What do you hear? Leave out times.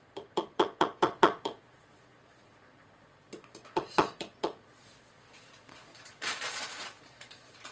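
Small mallet tapping a chisel into a dinosaur dig-kit plaster block, with the scrape and crumble of chipped plaster.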